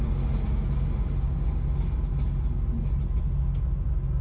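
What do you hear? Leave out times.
Light helicopter's engine and rotor running steadily on the helideck after landing: a loud low drone.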